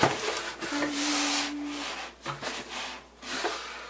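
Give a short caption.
A cardboard subscription box being opened by hand, without a box cutter: rubbing, scraping and light knocks of cardboard.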